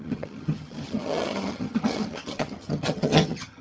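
Irregular clicks and light knocks of a wooden wall cupboard door and its latch being handled, with the loudest cluster of clicks near the end.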